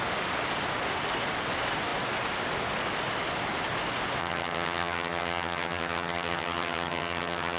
樹蛙亭庭園餐廳, 埔里鎮桃米里, Taiwan - Heavy rain
Frog chirping, Heavy rain
Zoom H2n MS+ XY